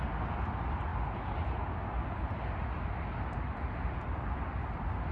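Steady outdoor background rumble, heaviest in the low end, with no distinct events.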